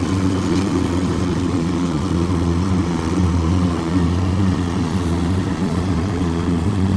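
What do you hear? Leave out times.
Kubota DC60 combine harvester running steadily while cutting ripe rice. Its Kubota V2403 four-cylinder diesel gives a low, even drone with a pulsing low hum, over the clatter of the harvesting works.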